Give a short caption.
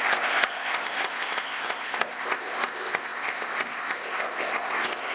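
Large stadium crowd of football fans applauding steadily, with a few faint voices rising above the clapping.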